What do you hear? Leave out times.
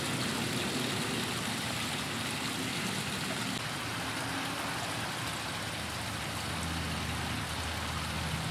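Water from small waterfalls spilling over stone ledges into a backyard koi pond, a steady splashing trickle.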